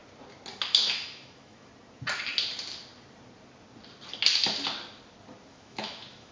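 A cat batting a small plastic sport bottle cap around a tiled bathroom floor: four short bursts of clicking and clattering, about a second and a half apart, each dying away quickly.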